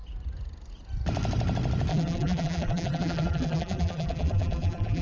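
Small long-tail boat engine running with a rapid, even beat. It starts abruptly about a second in, after a faint low rumble.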